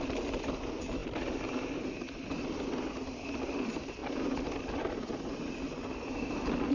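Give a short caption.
Mountain bike riding down a dirt trail: tyres rolling over dirt and rock, the bike rattling, and wind rushing over the microphone, with a few brief dips in the noise.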